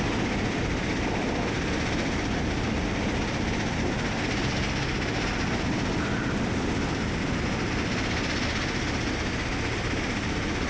Marolles-sur-Seine, France - Sand quarry
Workers are extracting sand in a huge quarry.